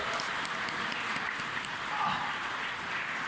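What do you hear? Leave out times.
Concert audience applauding and cheering.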